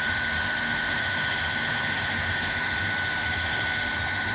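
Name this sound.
jet engine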